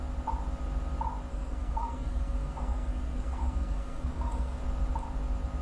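Background room noise from the recording setup: a steady low rumble and electrical hum, with a short tick roughly every three-quarters of a second.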